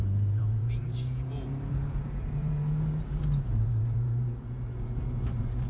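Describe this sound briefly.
Acura RSX Type S (DC5) K20A 2.0-litre four-cylinder with an aftermarket exhaust, heard from inside the cabin while driving.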